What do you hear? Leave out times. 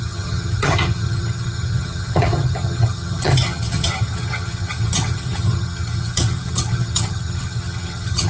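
A wire whisk clinking and tapping against the sides of a stainless steel pot while stirring thick maize flour porridge: irregular light ticks.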